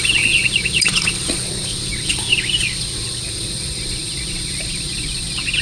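A dense chorus of many short, high chirping calls from marsh wildlife, overlapping all the way through, over a faint low steady hum. A single sharp click stands out about half a second in.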